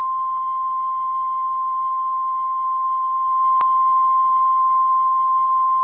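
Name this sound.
test tone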